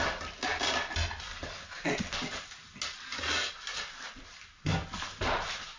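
A shovel scraping and knocking against a floor while prying up glued-down flooring: irregular knocks and scrapes with short pauses between them.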